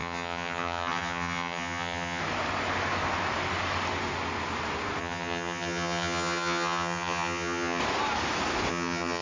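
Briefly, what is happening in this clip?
Street traffic.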